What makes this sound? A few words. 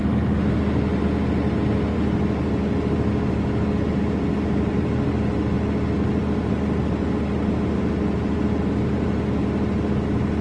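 generator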